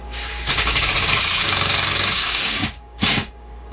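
Cordless power drill driving a screw up into an overhead furring strip: a long run of about two seconds, then two short bursts as the screw is seated.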